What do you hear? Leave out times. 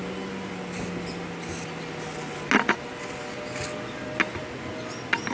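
Short hisses of an aerosol carburetor cleaner sprayed through its straw into the small holes and jets of an outboard carburetor, with a few sharp clicks from handling the can and carburetor.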